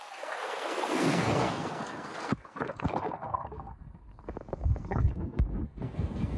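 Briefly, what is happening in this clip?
Wind and water noise around a kayak on open water.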